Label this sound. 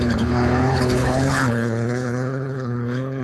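rally car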